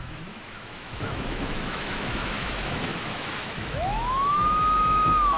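Police siren on an unmarked car: about three and a half seconds in it winds up to a held tone, then breaks into a quick stepped warble and winds down, a short burst to pull a vehicle over. A low rumble of car engines runs beneath it.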